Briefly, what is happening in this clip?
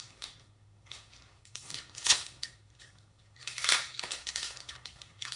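Foil trading-card booster pack wrapper being crinkled and torn open by hand, in several bursts of crackling rustle.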